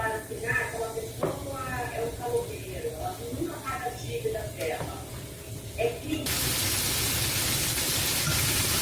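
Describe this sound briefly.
A few light knocks from a wooden spoon and pan under faint background talk.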